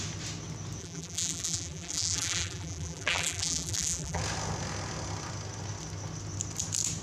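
Indian ringneck parakeets cracking and crunching peanuts in their beaks: irregular clusters of sharp cracks and crunches, with pauses between them.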